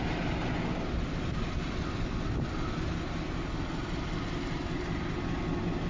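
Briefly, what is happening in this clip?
CC 206 diesel-electric locomotive's engine running with a steady low drone as it moves past, hauling its train.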